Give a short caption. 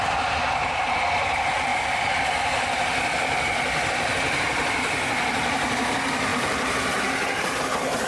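LNER A4 steam locomotive Sir Nigel Gresley approaching with a train, its running noise growing steadily louder.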